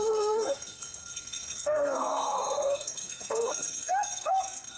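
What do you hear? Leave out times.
Beagles baying and yelping.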